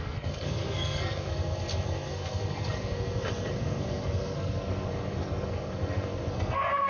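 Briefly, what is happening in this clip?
Small electric motor of a solar-powered sprayer and grass-cutter cart whining steadily.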